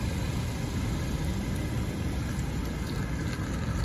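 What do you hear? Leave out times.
A Hyundai SUV's engine running steadily as the vehicle pulls out and drives off, with a low hum and road noise.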